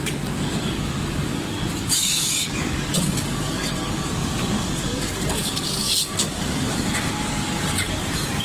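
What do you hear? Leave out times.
Automated cable coiling and packing machinery running on a factory floor: a steady machine hum with scattered clicks and clanks of the grippers and conveyors.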